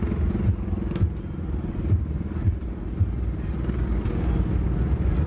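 Steady low engine rumble from a motor vehicle running nearby, with a regular low thud about twice a second.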